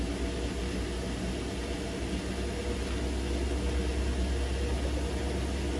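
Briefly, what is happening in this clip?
Bosch front-loading washing machine running its wool cycle.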